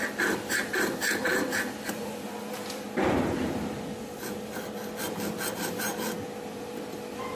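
Steel vernier caliper handled against a steel plate on a metal workbench: a run of light metallic clicks and scrapes, one sharp knock a little past three seconds in, then fainter ticks. A faint steady hum runs underneath.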